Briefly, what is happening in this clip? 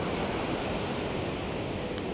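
Ocean surf washing steadily on the beach: an even, unbroken rush of breaking waves.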